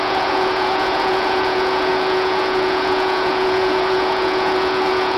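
Vita-Mix blender running, a loud steady whir with a constant motor whine, as it blends brownie pieces and coffee into a smooth sauce.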